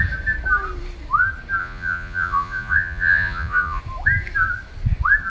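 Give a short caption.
A tune whistled into the microphones in two-part harmony.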